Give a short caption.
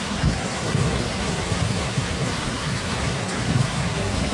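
Steady rain falling.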